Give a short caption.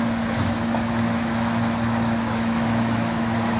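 Small motorboat's outboard engine running steadily at speed, over an even background hiss.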